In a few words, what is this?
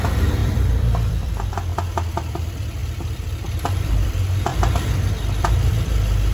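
car engine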